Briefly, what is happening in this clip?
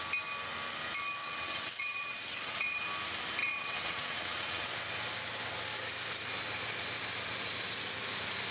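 Railroad crossing bell ringing rapidly and steadily as a Union Pacific freight train comes through the crossing. The rumble and rattle of the locomotives and freight cars builds up under the bell.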